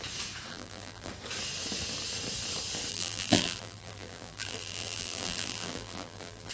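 Tiny remote-control pocket racer car driving on a hardwood floor: a thin, high whirr of its little electric motor and wheels that starts and stops in spurts. One sharp knock about three and a half seconds in.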